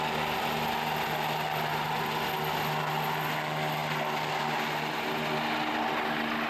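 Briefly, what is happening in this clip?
Helicopter coming in to land and hovering low.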